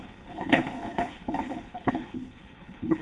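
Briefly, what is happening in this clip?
Light, irregular taps and knocks of earphones being handled: earbuds, plugs and cables knocking and dragging on a wooden tabletop.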